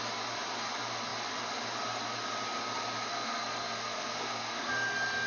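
Steady test tone sung by a McIntosh MC75 tube amplifier's transformer and tubes as the HP 8903 frequency sweep drives it at 75 watts: a tone near 1 kHz steps up in pitch about one and a half seconds in and again, a little louder, about four and a half seconds in. Under it runs a steady low hum and a constant rushing noise.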